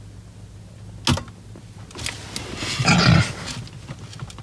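A sharp click about a second in, then a short, rough vocal noise from a person a couple of seconds later, over the steady low hum of an idling car.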